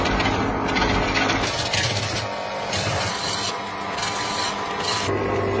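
Turning chisel scraping into a wooden log spinning on a lathe, a steady rasping scrape as the dhol shell is shaped. In the second half the rasping surges in short pulses about twice a second, over a low steady hum.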